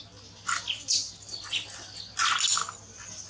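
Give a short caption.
Two dogs eating rice from plastic plates.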